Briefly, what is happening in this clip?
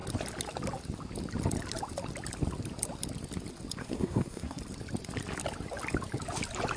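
Steady noise of moving water with a low rumble and many irregular small clicks.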